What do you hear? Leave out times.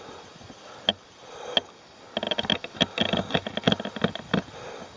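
Rustling handling noise from a handheld camera being carried on foot.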